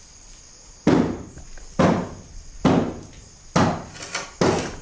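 Five heavy thuds, evenly spaced a little under a second apart, each dying away quickly.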